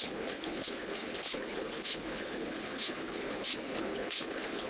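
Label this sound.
spray bottle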